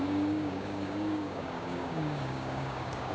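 Jeep Wrangler JK's V6 engine pulling through deep swamp mud, its note rising early on and dropping a little past halfway, over a steady wash of tires churning mud and water.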